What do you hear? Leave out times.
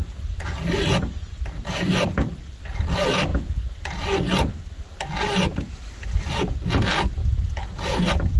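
Flat file rasping across a saw chain's depth gauges (rakers) through a depth-gauge tool, filing them down.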